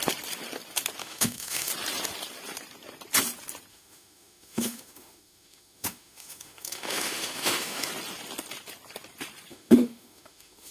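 A long iron bar driven into a felled sago palm trunk and levered to split it lengthwise. Irregular dull knocks, the sharpest about nine and a half seconds in, come with the crackling and tearing of the fibrous pith.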